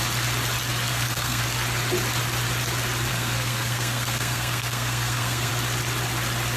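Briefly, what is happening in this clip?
Diced chicken frying uncovered in a nonstick skillet, a steady sizzle as its juices cook off, with the pieces stirred by a spatula.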